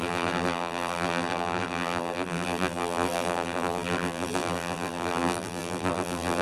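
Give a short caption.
Small boat underway at half throttle through choppy sea: a Suzuki outboard motor running steadily, mixed with wind rushing over the microphone and water rushing past the hull.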